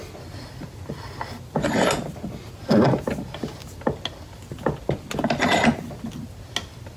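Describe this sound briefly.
A steel C-clamp being handled and screwed down over a knife's wooden handle scales: scattered clicks, scrapes and knocks of metal against wood and metal.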